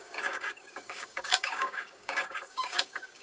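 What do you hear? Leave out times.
Spatula scraping and clinking against a wok as a thick mango pickle is stirred, in short, irregular strokes.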